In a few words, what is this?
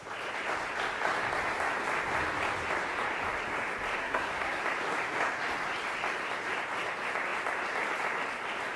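applause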